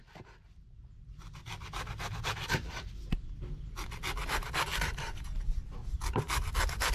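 A cleaver rapidly slicing a banana blossom into thin rounds on a wooden chopping board: quick, crisp cuts, each ending with the blade meeting the wood. They start faint and grow louder.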